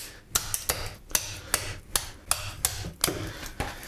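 Kitchen knife cracking through the thick rib bones of a large grass carp: a quick, irregular run of sharp clicks, about three a second.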